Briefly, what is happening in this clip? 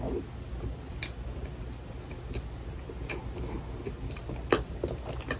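Close-miked chewing of a frozen cream-filled milk bun, with wet mouth clicks and smacks scattered throughout.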